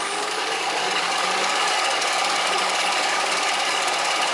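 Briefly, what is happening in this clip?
Bridgeport milling machine starting up.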